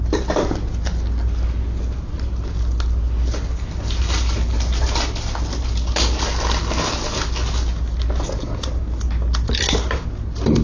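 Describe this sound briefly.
Trading cards and plastic card holders being handled and sorted.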